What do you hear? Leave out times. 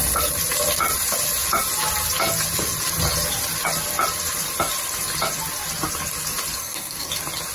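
Chopped onions, garlic, hot pepper and leeks frying in oil in an aluminium pot.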